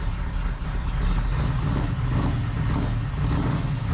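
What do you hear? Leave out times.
Chevrolet Nova's engine running steadily as the car is driven out of the garage.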